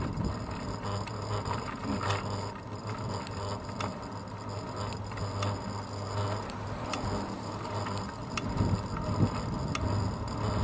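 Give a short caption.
Wind rush and road rumble from a road bicycle in motion, picked up by a camera mounted on its handlebars, with small rattles and clicks from bumps in the road.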